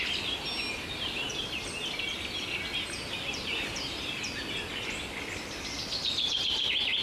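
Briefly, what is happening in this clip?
Wild birds singing, a chorus of many quick descending chirps and trills.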